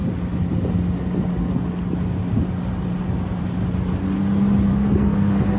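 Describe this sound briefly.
Jet ski engine running at a steady low cruising speed, a constant drone with water and wind noise.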